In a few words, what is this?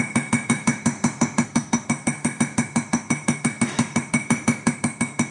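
hammer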